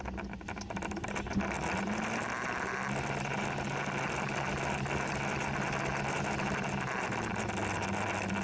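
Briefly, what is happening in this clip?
Scooter engine running while riding, with wind and road noise.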